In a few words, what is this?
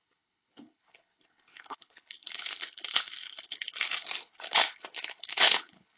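card pack wrapper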